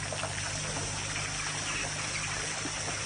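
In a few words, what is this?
eider duck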